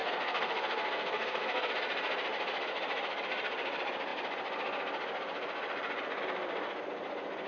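Steam-hauled passenger train behind A1 Pacific 60163 Tornado rolling away along the line: a steady rumble of wheels on rails, slowly fading.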